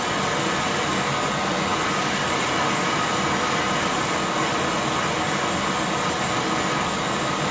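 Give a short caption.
Gas brazing torch burning with a steady hiss while heating a steel joint for brazing, over the steady run of the hearth's extraction fans.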